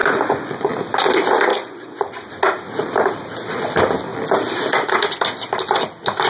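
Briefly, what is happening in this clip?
A dog working a wooden treat-puzzle board with its nose and paws: irregular wooden clacks and knocks as the pegs and corks are pushed and bumped about in their slots.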